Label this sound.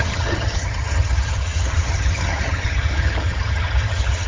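wind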